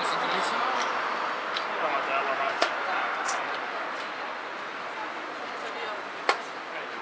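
Two sharp clicks of blitz chess play, pieces and chess clock, about three and a half seconds apart, over a steady murmur of voices.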